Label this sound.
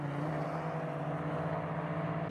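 race car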